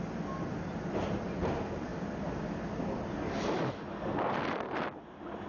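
R-68 subway train running at speed through a tunnel, heard from inside the front car: a steady rumble of wheels on rail with a low motor hum. In the last two seconds, surges of rushing noise come and go.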